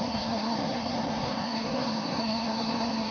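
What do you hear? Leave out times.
Al Saif stand mixer's electric motor running.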